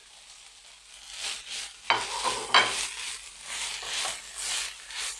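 Beef strips, onions and diced green bell pepper sizzling in a non-stick frying pan while being stirred with a silicone spatula. A faint steady sizzle at first gives way, about a second in, to repeated scraping stir strokes about every half second. The loudest strokes come about two and two and a half seconds in.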